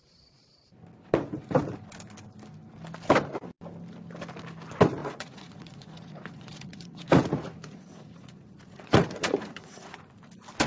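Objects being thrown one after another into a rubbish bin: a loud, sharp, jangling crash roughly every two seconds, over a steady low hum.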